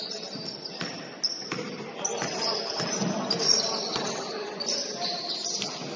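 Basketball game sounds in a gym: a ball bouncing and striking, sneakers squeaking on the hardwood in short high squeals, and voices in the background. The loudest moment is a sharp hit about three and a half seconds in.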